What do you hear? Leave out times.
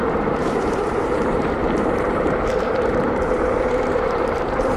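Mountain bike rolling fast down a wet gravel track: wind buffeting the camera's microphone over the rush of tyres on gravel, with a steady hum.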